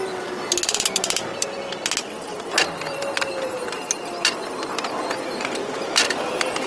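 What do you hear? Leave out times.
Wooden pallet being pried apart with a crowbar and hammer: scattered sharp knocks and short rattling bursts of rapid clicks, with faint wavering squeaks.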